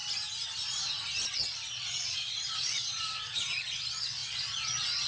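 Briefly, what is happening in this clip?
Dense, unbroken chorus of many caged oriental magpie-robins (kacer) singing at once, a tangle of rapid high whistles and chirps, over a faint low hum.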